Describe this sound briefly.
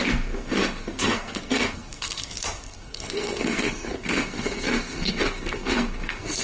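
Close-up crunching and chewing of a chocolate chip cookie: repeated bites and chews.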